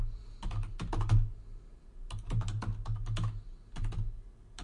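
Typing on a computer keyboard: quick runs of keystrokes with brief pauses about two seconds in and again near four seconds.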